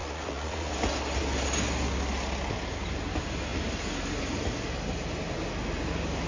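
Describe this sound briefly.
Two-car diesel railcar train arriving.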